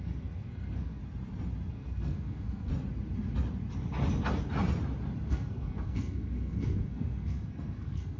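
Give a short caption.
Freight train of empty flat wagons rolling past, a steady low rumble of steel wheels on rail.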